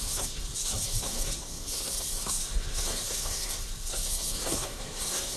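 MG90S micro servos in a 3D-printed quadruped robot whirring in repeated short runs as the robot shifts its body backwards and forwards, with a few faint ticks between them.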